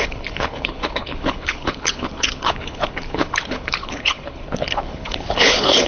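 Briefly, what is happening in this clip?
Close-miked eating of braised beef tendon: steady biting and chewing with many small mouth clicks, and a few louder bites along the way.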